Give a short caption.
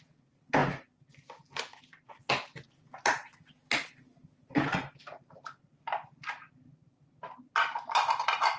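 Hands opening a cardboard trading-card box and handling rigid plastic card holders.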